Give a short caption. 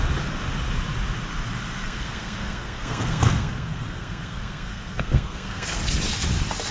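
Skateboard wheels rolling over a smooth concrete car-park floor, a steady low rumble broken by scattered sharp clicks.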